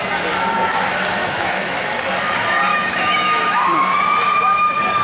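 Arena ambience: many people talking at a distance, with dull thuds of a gymnast's hands striking the pommel horse. A steady held tone rings out from about two seconds in.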